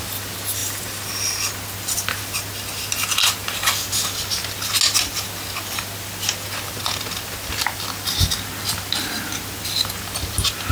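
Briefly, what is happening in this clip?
Small hard plastic model-kit parts being handled and pressed together, giving scattered light clicks and taps.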